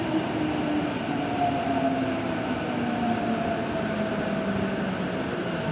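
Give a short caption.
Tokyo Metro 6000-series subway car slowing into a station: the traction motor whine falls steadily in pitch as the train brakes, over continuous running noise.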